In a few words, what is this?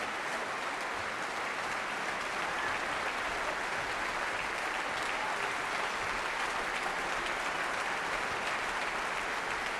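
audience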